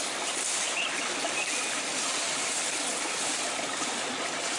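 Steady outdoor background hiss, like open air with running water, with a couple of faint short chirps near the middle.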